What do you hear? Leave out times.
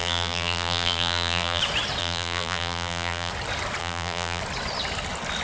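Forest ambience: a stream trickling steadily.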